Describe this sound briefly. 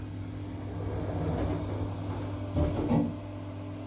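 Elevator car running, a steady hum with a few clicks and knocks on top.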